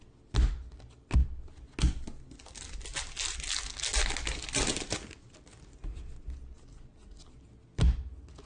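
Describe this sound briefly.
Trading card packs being torn open by hand, their plastic wrappers tearing and crinkling in repeated bursts, with sharp knocks of card handling in between.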